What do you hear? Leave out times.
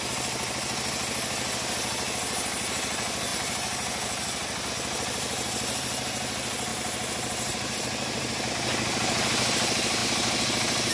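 Homemade bandsaw mill running steadily, its band blade ripping a teak plank fed through by hand; the hiss of the cut grows and eases in stretches over the steady machine hum.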